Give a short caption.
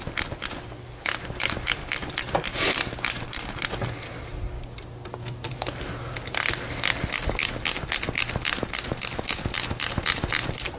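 Quarter-inch drive ratchet clicking as it runs lifter block bolts down into an engine case.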